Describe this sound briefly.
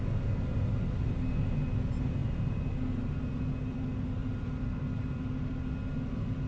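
John Deere combine harvester running steadily while cutting and threshing wheat.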